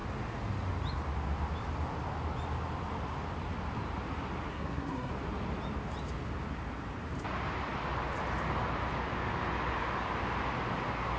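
Steady outdoor background noise with a low hum, and a few faint, short, high bird chirps in the first half. About seven and a half seconds in, the noise steps up a little louder and brighter.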